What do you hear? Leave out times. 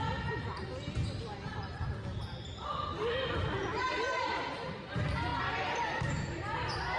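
Volleyball rally in a gymnasium: the ball smacked by forearms and hands several times while players shout calls, everything echoing off the hall.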